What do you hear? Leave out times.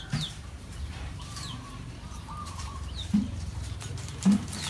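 Wooden pestle striking in a stone mortar: a few scattered strikes.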